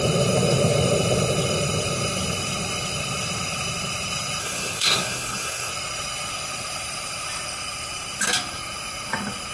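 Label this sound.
lantern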